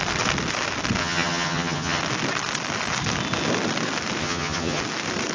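Steady rain falling, an even hiss peppered with many small clicks of raindrops hitting close by.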